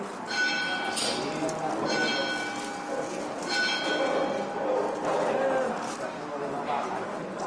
Puig de Sant Pere, Palma, Illes Balears, Spain - Cafe Arenas, Placa de La Drassana, Palma Mallorca.
Cafe Arenas, Placa de La Drassana, Palma Mallorca. Sont M10, built in mics.